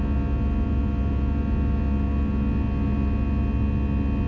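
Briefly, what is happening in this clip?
Steady cabin noise inside an Airbus A220 in flight: the drone of its Pratt & Whitney PW1500G geared turbofan engines and the passing airflow, a deep rumble with several steady tones over it.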